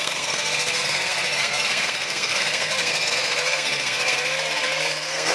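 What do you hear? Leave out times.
Drag-race motorcycle engine being revved on the stand, loud and uneven, with a rapid rattling pulse.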